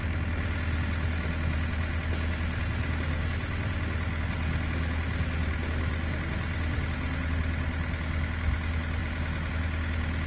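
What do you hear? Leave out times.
Sailboat's engine running steadily at low revs.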